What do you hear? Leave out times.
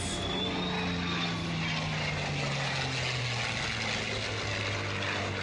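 A P-51 Mustang's propeller engine and an F-16's jet engine flying past together in formation, a steady drone of engine and propeller with jet noise.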